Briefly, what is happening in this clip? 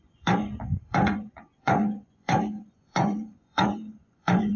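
Hammer blows on the steel pin of an excavator's bucket linkage during a bucket change.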